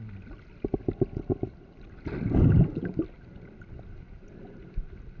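Water sloshing and gurgling, with a quick run of gurgles about half a second in and a louder rush of water about two seconds in.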